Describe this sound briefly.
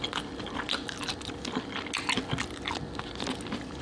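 Close-miked biting and chewing of crispy fried chicken drumsticks coated in a thick sauce: irregular crunches of the breading and wet chewing sounds.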